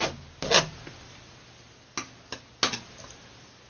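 Palette knife scraping oil paint onto a canvas in short, choppy strokes: two scrapes in the first second, then a quick run of four or five starting about two seconds in.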